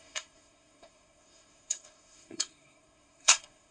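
Small plastic wireless mice being handled and checked for batteries: a few scattered sharp clicks and light knocks, the loudest a sharp click about three and a half seconds in.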